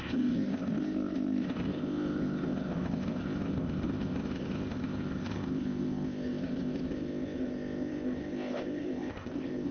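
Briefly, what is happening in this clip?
2017 Husqvarna TE 250 two-stroke enduro engine ridden uphill on a rough trail.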